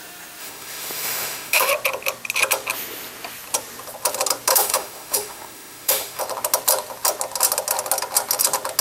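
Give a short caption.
Small screwdriver fastening a metal accent-light housing to a stainless steel railing post: faint, irregular clicks, taps and scrapes of metal on metal.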